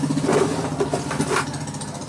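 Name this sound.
vehicle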